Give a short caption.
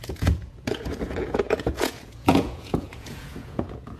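Foil card-pack wrappers and box wrap of 2018 Illusions football cards being slit, torn open and crinkled by hand.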